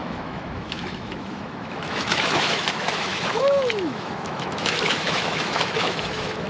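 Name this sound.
fish splashing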